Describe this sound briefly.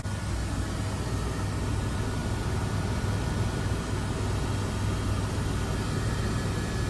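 Steady, loud drone of a helicopter's engine and rotors, heard from inside the cabin in flight.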